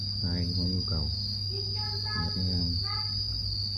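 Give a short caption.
Insects trilling steadily in one continuous high-pitched drone.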